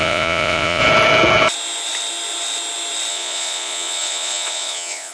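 Bridgeport milling machine drilling a hole in a cast brass door handle: a loud, steady cutting noise that stops abruptly about one and a half seconds in. The spindle then runs on more quietly with a high whine, which falls in pitch near the end as the machine is switched off and spins down.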